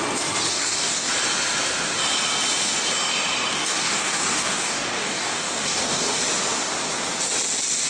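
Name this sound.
machinery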